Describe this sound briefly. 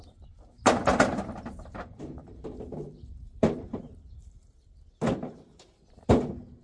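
Rocks thrown by hand, one after another, landing in a tractor's trailer.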